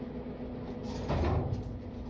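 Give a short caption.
Work noise.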